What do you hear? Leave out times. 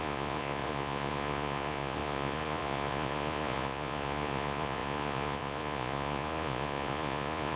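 Steady ship's engine-room machinery noise: a constant loud hum with several steady tones over a broad rush. It comes from running auxiliary machinery while the main engine is stopped for piston overhaul.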